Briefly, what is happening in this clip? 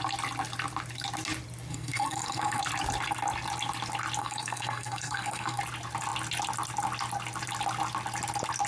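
Tap water running steadily into a plastic dish in a sink and splashing.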